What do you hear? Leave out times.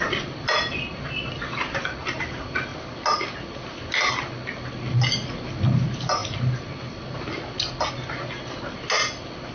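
A fork and spoon clinking and scraping against a plate in scattered, irregular clicks as food is cut and scooped up.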